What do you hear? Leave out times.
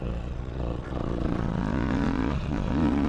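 Dirt bike engine running under throttle while riding.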